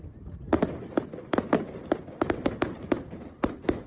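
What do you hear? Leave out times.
Fireworks display.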